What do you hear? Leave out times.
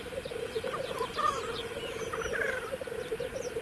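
Black grouse males bubbling on the lek.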